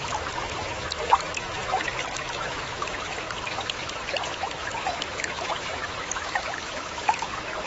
Oberwampach, Luxembourg - Wilz river
On a very bucolic and remote landscape, the Wilz river flowing quietly.
1 July 2018, 10:30